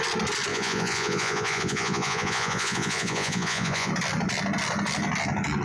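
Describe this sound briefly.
Small motorcycle engine held at high revs, a loud, steady, raspy buzz; it is being deliberately over-revved, with its exhaust pipe glowing red-hot.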